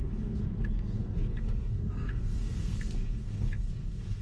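Steady low rumble of road and tyre noise inside the cabin of a 2019 Tesla Model 3 Dual Motor, an electric car with no engine sound, as it drives along. Faint short ticks repeat about every three-quarters of a second over the rumble.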